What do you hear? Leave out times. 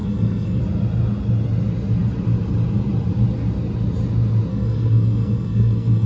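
Stir-fried rice vermicelli sizzling in a hot wok as it is stirred and scooped out.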